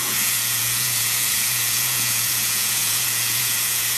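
Water tap running steadily into a sink, a continuous even hiss, with a steady low hum underneath.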